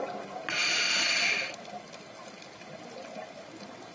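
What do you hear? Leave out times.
Scuba diver breathing underwater through a regulator.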